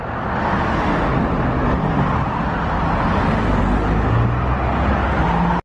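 Steady road traffic noise of cars going by, with an engine's low hum coming in about four seconds in; it cuts off abruptly just before the end.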